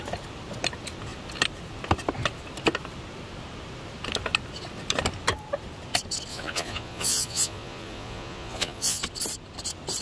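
Metal clinks, knocks and rattles of an air bag's steel brackets and U-bolts being worked up into place over a truck's rear axle, irregular and scattered throughout, over a steady low background noise.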